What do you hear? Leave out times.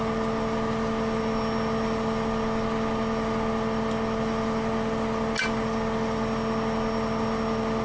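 Truck-mounted crane's engine and hydraulics running steadily, a constant hum. A few faint sharp clicks sound now and then.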